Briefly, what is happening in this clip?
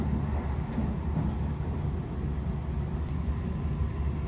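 Steady low rumble of a Hankyu train running, heard from inside the passenger car.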